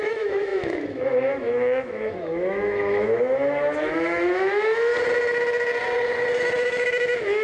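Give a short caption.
Racing motorcycle engines revving hard on the circuit. The pitch drops and climbs again several times.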